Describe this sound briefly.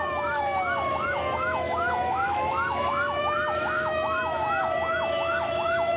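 Several fire truck sirens sounding at once.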